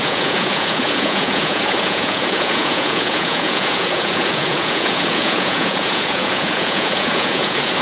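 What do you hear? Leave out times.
River water pouring and splashing over rocks in a short waterfall, heard close up: a loud, steady, hissing rush.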